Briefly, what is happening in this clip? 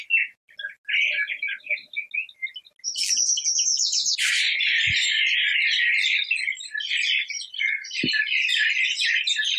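Birds chirping and twittering.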